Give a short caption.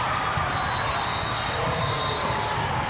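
Hubbub of a large, echoing sports hall during volleyball play: many overlapping voices.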